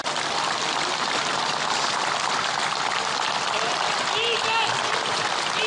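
Large outdoor crowd applauding steadily, a dense patter of many hands clapping.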